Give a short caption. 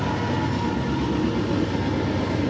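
Freight train of covered hopper cars rolling past at speed, a steady rumble of steel wheels on rail with repeated clickety-clack from the wheels crossing rail joints.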